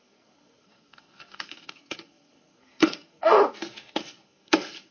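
Handling noise: irregular clicks, knocks and rustles as a phone is moved about close to its microphone, sparse at first and louder from about three seconds in, with a sharp click near the end.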